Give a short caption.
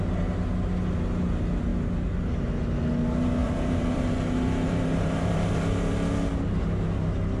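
Rover SD1 race car's engine heard from inside the cockpit under hard acceleration.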